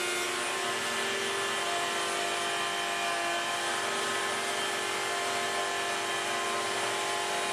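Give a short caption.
Table-mounted router running steadily at a constant whine while a length of tough hardwood cap rail is fed past its 25 mm bit, the bit cutting a trench and throwing out chips.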